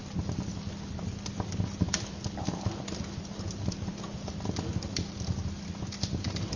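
Wood fire crackling in a fireplace: irregular small pops and snaps over a low steady rumble.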